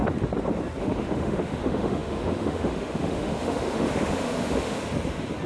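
Sea surf breaking and washing up a sandy beach, with wind buffeting the microphone. About three and a half seconds in, a wave breaks and its foam runs up the sand with a louder hiss.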